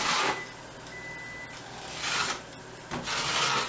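Putty knife scraping across wet joint compound on a plaster wall, about three short smoothing strokes.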